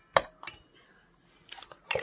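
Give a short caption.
Metal spoon clinking against a stainless steel bowl.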